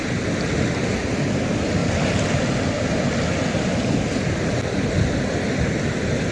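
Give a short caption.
Fast-flowing, turbulent river water rushing steadily.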